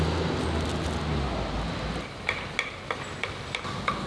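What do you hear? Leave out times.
Meat cleaver chopping fried meat on a thick round wooden chopping block.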